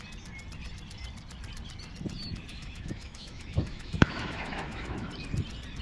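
Marsh ambience with small birds chirping faintly, broken by a few short low knocks and one sharp click about four seconds in.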